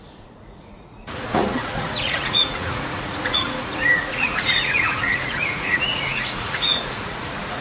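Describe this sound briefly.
Budgerigars chattering.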